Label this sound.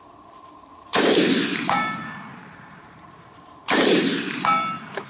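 rifle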